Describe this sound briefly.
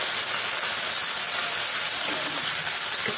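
Chopped vegetables sizzling as they fry in a pan, a steady hiss with a few soft scrapes of a wooden spatula stirring them.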